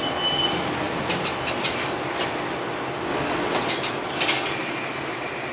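A train rolling slowly, heard from inside the cab: a thin, high wheel squeal holds for about four seconds along with several sharp clicks, over a steady running hum, and the sound eases off near the end.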